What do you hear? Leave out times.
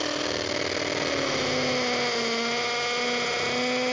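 HART cordless hammer drill boring a 5/16-inch masonry bit into fully cured concrete. It starts in a few short bursts.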